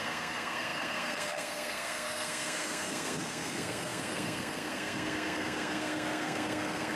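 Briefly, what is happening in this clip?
Engine and PTO-driven hydraulic system of a 2014 Ford F-550 ETI ETC40IH bucket truck running while the aerial boom is operated: a steady mechanical hum with a held whine.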